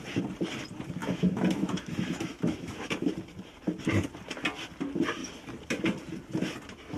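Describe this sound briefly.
A pack of African wild dogs eating dry dog biscuits from a metal feeding tray: a busy, continuous crunching and clattering of many mouths at once, with low, rough dog growls among them.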